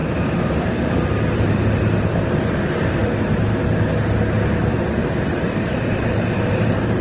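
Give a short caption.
Steady jet-turbine drone and spray hiss as a boom de-icing truck sprays steaming fluid over an airliner.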